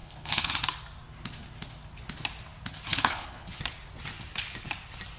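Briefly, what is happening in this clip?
Airsoft guns firing in short bursts of rapid clicks.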